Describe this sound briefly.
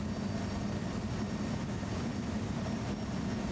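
Steady in-flight noise of a C-130 Hercules's four Allison T56 turboprop engines and propellers, heard from aboard the aircraft: a loud, even drone with a low hum and faint steady tones above it.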